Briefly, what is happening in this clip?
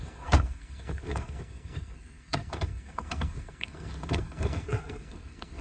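Dodge Caliber's plastic centre-dash trim bezel being pulled off by hand around the stereo.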